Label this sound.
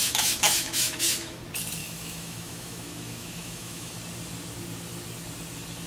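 spray bottle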